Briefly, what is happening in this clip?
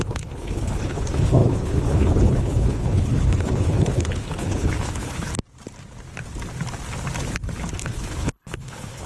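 Heavy rain on the lake during a thunderstorm, with rolling thunder.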